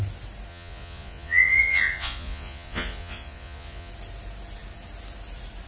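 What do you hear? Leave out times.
Young (trotol) white-rumped shama giving its 'tretekan' call.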